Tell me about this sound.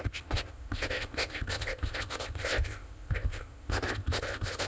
Sound effects > Objects / House appliances
Pencil scribbling/writing words